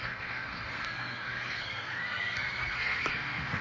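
A large flock of water birds calling over one another in a dense, continuous chorus of short calls, with a steady low hum underneath.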